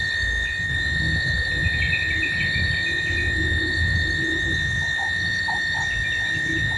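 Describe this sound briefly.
A steady, unbroken high-pitched insect drone, over a low rumble, with a few faint short chirps scattered through it.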